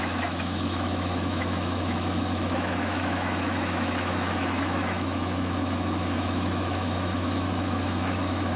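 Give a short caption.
Heavy engine running steadily at a constant speed, a loud even hum that does not change.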